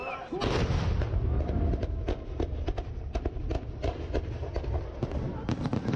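Fireworks salute going off: a loud boom about half a second in, then a rapid, irregular string of sharp bangs and cracks over a continuous low rumble. People's voices are heard just before the first boom.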